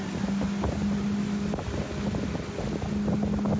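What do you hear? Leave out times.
Outboard motor of a Zodiac inflatable boat running at speed, a steady hum that wavers as the hull slaps across the water, with wind buffeting the microphone.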